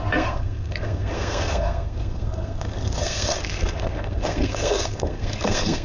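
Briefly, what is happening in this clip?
Close-up eating sounds of a person slurping and chewing Maggi instant noodles: several short wet slurps with small mouth clicks, over a low steady hum.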